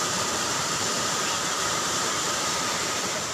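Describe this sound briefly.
Waterfall in spate: white water rushing steadily down a sloping rock slab.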